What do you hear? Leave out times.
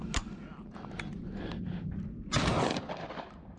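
Gunshots fired at irregular intervals.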